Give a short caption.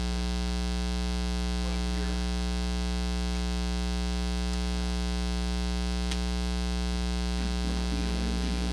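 Steady 60 Hz mains hum with many overtones, induced into the recording by powering the camera from its AC adapter: a ground fault in the recording, not a sound in the room.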